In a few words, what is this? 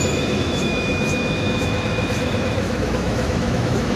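tram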